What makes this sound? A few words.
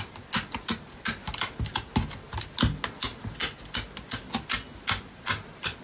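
slime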